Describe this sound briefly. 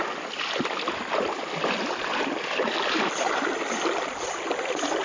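Water sloshing and splashing around the legs of someone wading through a shallow, flowing river, in irregular splashes over the steady rush of the current.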